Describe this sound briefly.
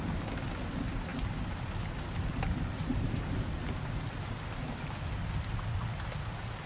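Heavy rain falling steadily on window glass.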